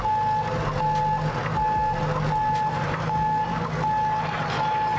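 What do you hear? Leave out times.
Heavy construction machine's engine running steadily under a backup alarm.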